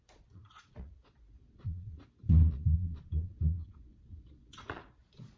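Eating sounds: faint clicks of a plastic fork picking at chicken in a compostable tray, then a cluster of low dull thuds about two seconds in as a bite is taken and chewed.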